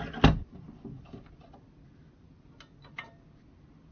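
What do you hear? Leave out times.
Hammer blows on a wood chisel cutting a recess in a sapele handle.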